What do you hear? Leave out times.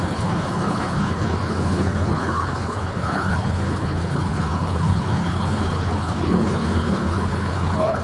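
Cars idling and moving slowly past close by, over a steady low hum.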